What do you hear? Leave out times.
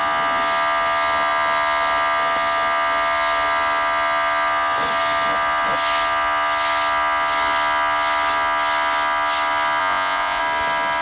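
Small cordless battery-powered airbrush compressor running with a steady high-pitched electric whine, while the airbrush hisses on and off as its trigger is worked.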